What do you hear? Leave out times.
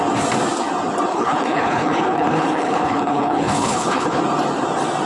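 Truck running on the road, heard from the cab.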